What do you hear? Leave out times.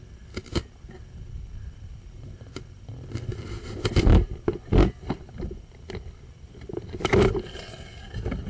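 Sewer inspection camera and its push cable scraping and knocking through a corroded cast iron drain pipe.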